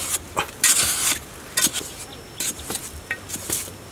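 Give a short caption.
A narrow metal digging blade on a long pole chopping and scraping into dry, sandy soil in a series of short strokes.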